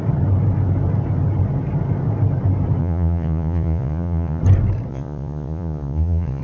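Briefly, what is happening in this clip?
Car driving, heard from inside the cabin.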